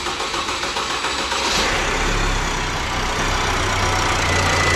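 Opel Insignia A's 2.0 CDTI four-cylinder diesel being started on the starter: it cranks briefly, catches about one and a half seconds in, then idles steadily. The engine has a newly replaced timing chain.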